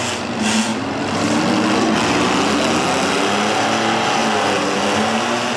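Several compact demolition-derby cars' engines revving hard and unevenly, with a few short crunching impacts about half a second in.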